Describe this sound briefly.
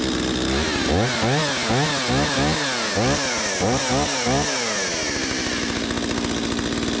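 Stihl 023 two-stroke chainsaw on a test run after a fuel-line replacement.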